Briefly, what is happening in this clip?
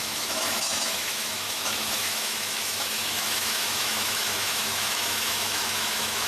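Finely cut ash gourd being tipped into hot oil in a steel kadai.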